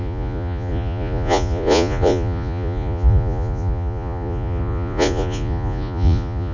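A few sharp clicks and taps of metal hand tools against a bullet mold while it is handled for casting. Three come close together about one and a half seconds in, and one louder one comes just after five seconds.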